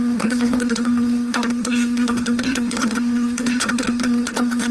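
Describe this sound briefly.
Irregular sharp metallic clicks and ticks of a wrench and fingers working the brake-line fittings on a brake master cylinder, over a steady low hum.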